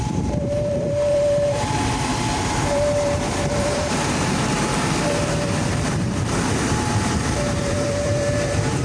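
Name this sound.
level crossing alarm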